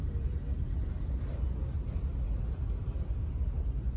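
Steady low rumble on the open deck of a car ferry under way: wind buffeting the microphone, mixed with the ship's engines and the wash of its wake.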